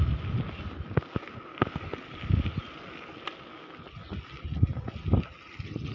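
Bicycle tyres rolling on a wet asphalt road with a steady hiss of water spray, wind buffeting the microphone in gusts, and scattered sharp clicks and knocks from the bike.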